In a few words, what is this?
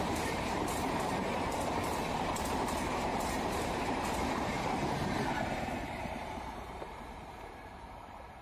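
train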